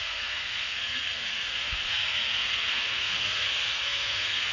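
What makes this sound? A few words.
hiss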